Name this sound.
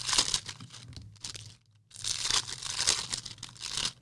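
card pack wrapper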